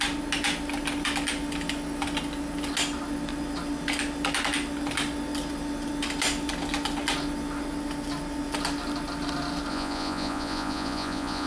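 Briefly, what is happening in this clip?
Scattered keystrokes on a computer keyboard.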